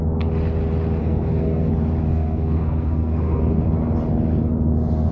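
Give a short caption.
An engine running steadily, a low hum with even, unchanging tones.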